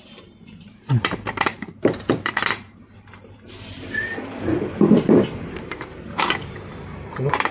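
Metal clinks and knocks from handling a stainless-steel Prestige Clip-on pressure cooker lid while its safety valve is pressed into place and the lid is turned over. A scatter of sharp taps, the loudest knock about four and a half seconds in.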